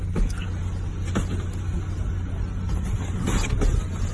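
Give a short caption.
Steady low rumble of a car heard from inside the cabin.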